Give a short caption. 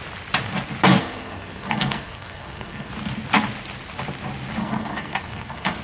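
Light rain falling steadily.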